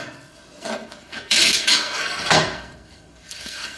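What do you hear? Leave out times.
Sheet steel rattling and clanking against a 3-in-1 sheet metal shear, brake and roll machine as the sheet is worked in the brake.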